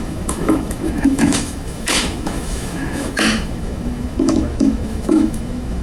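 Irregular light clicks and taps from hands handling multimeter probes and wires on a small DC-DC boost converter board, the sharpest about two and a half and nearly three and a half seconds in.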